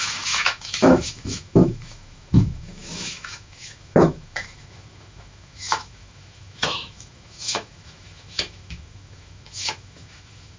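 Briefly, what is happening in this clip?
Tarot cards being handled.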